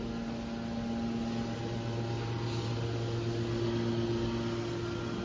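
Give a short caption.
Hydraulic metal baler's power unit running.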